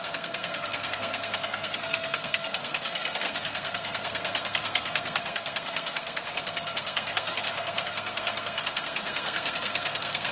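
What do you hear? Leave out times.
Rigitrac SKH95 tractor's engine running steadily while the boom-mounted Mense RP 8L clearing shear cuts through brush, its reciprocating blades chattering rapidly and evenly.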